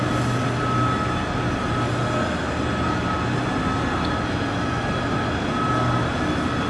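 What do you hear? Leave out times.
Steady mechanical hum with a high, steady whine that wavers slightly, from the heavy wheeled transporter slowly moving the SLS rocket engine section across the hall floor.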